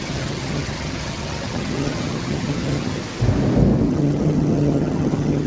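Heavy downpour hissing steadily; about three and a half seconds in, a sudden loud low rumble of thunder rolls in and carries on.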